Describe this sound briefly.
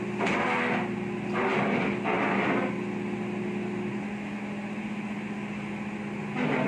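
Whirlpool microwave oven running with a steady hum while it heats food.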